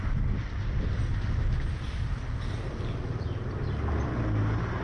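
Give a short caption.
Car driving on a rain-wet road.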